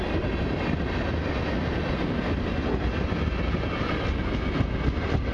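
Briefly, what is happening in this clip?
Freight train's tank cars rolling steadily past at speed, a continuous rumble of steel wheels on rail with irregular clicks and clatter as the wheels cross rail joints.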